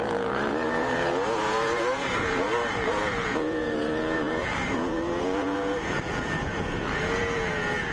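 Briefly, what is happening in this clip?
Air-cooled single-cylinder two-stroke engine of a 1981 Suzuki RM250 motocross bike at race pace, its pitch climbing and dropping again and again as it revs out, shifts and backs off for corners.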